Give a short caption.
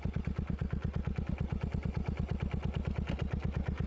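Yamaha SR400 single-cylinder four-stroke exhaust.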